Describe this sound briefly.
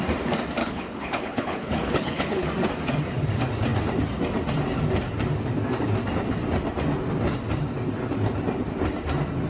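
JR West 205 series 1000 electric commuter train running past over pointwork, its wheels clacking on the rail joints and switches.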